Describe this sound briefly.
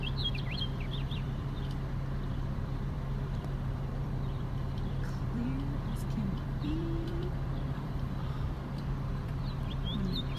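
Small birds chirping.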